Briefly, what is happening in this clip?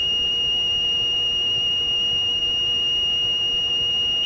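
Commodore 1530 datasette's tape signal played through speakers while a program loads.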